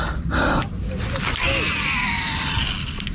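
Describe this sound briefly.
Daiwa Alphas SV TW baitcasting reel whirring as its spool pays out line on a cast.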